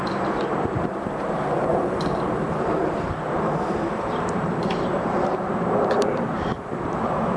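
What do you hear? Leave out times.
Twin-engine jet airliner passing overhead, its engines giving a steady rumble.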